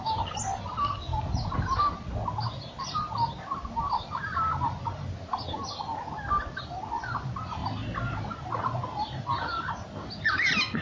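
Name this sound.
magpie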